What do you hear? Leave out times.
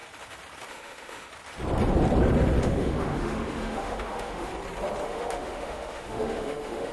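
Rain falling.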